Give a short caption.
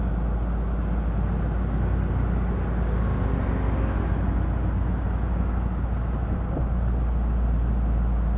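Car driving on a town street, its engine and road noise a steady low hum.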